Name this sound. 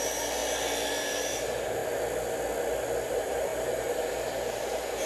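bench grinder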